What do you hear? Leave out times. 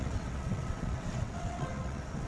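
Chao Phraya Express boat's diesel engine running steadily while the boat is underway, a loud, even, low rumble mixed with the rush of water and wind past the open side of the boat.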